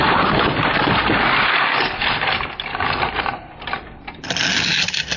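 Die-cast Take-n-Play toy trains rolling down a plastic playset's track, a dense rattling clatter of many small clicks that eases off about halfway through.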